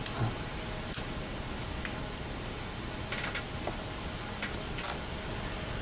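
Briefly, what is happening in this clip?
Scattered small clicks and taps of chromed fishing-reel parts being handled.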